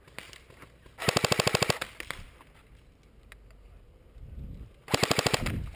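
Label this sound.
airsoft gun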